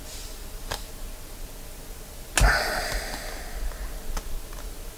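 Stack of Panini Prizm chromium trading cards being flipped through by hand: a few light clicks as cards slide and snap against each other, with one louder knock and a brief hiss about two and a half seconds in.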